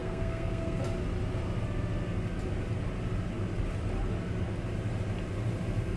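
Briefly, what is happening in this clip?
A steady machine hum with hiss, running evenly throughout, with a few faint clicks.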